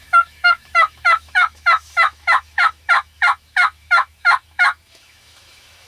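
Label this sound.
turkey call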